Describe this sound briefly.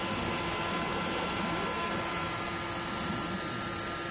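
Router spindle on a Joe's 4x4 Hybrid CNC machine running steadily as it carves wood, a constant whine over a loud even rush of cutting noise.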